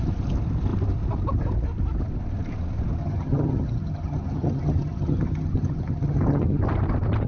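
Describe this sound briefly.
Heavy wind buffeting the camera microphone as a dense, steady low rumble, over choppy water around a small aluminum fishing boat.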